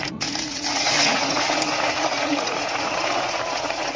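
Hot oil sizzling steadily around an egg puff deep-frying in a kadai, the oil still well heated from the fresh drop-in.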